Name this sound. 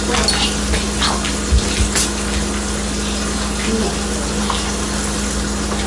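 running water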